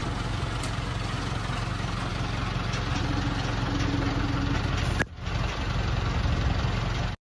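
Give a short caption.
Electric arc welding crackling and hissing on a truck's broken mudflap bracket, over the truck's diesel engine idling.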